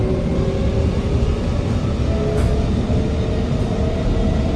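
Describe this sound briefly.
Alstom Movia R151 metro train heard from inside the carriage, running with a steady rumble.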